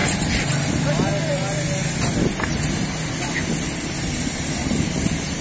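Steady outdoor background of engine hum and hiss, with voices in the background and no single loud event.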